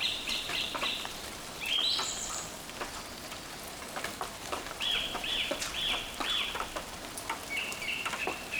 Nad Závěrkou, Praha, Czechia - Morning Rain and Birds from my Window
A dawn recording of birds and rain from my window overlooking a wooded park. The park is home to many doves, jays, magpies and numerous kinds of little birds I don’t know the names of.